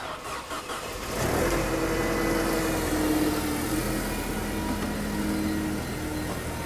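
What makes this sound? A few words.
car engine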